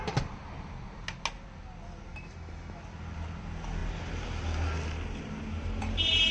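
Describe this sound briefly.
Street traffic.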